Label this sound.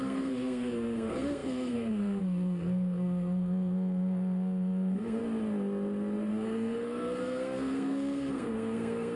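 car engine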